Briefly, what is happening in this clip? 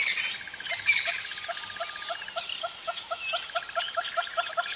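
Forest wildlife calls.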